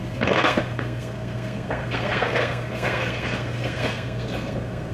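A kitchen cupboard door knocks shut about half a second in, followed by faint handling sounds over a steady low hum.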